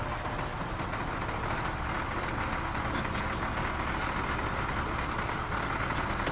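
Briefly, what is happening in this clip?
A kitten meowing over a motor grader's engine running steadily.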